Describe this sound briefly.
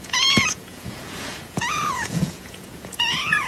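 Young kittens mewing.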